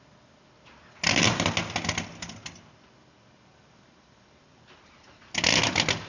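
A Sterling 750 hp race-boat engine cranking over and firing in a rapid string of exhaust pops, twice: a burst of about a second and a half, then a shorter one near the end. Each time it stops and does not keep running.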